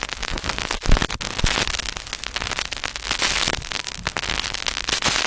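Crackling static: a steady hiss full of dense clicks, with two louder low pops about one and one and a half seconds in.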